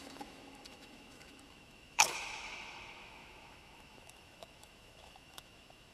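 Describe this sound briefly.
Metal camp cookware being handled.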